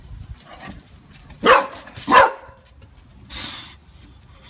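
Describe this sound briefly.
Boxer dog barking nervously at a balloon that scares her.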